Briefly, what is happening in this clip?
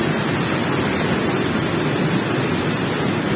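Water rushing steadily in a cave: an even, unbroken noise weighted toward the low end, with no separate splashes or drips.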